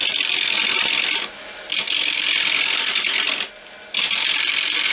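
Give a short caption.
Oak blank spinning on a wood lathe being roughed down toward a cylinder with a straight-edged roughing chisel.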